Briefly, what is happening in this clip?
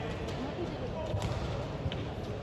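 Badminton arena ambience between rallies.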